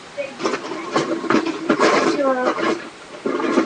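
An indistinct voice, not close to the microphone, mixed with a few sharp clicks and clatters like small plastic building pieces being sorted through.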